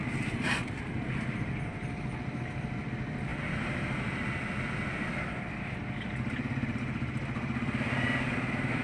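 A steady low engine hum, like a motorcycle engine running, with one brief click a little under half a second in.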